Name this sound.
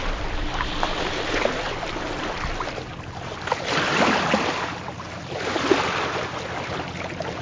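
boat wake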